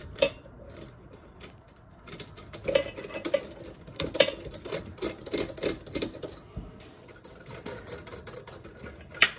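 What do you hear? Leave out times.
Hands working under a ceramic basin: braided stainless flexi hoses rubbing and knocking against the basin, and metal washers and nuts clicking as they are fitted onto a tap's fixing bolts. Irregular scrapes and clicks.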